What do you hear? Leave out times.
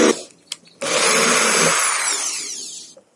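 Scattered handling clicks and taps.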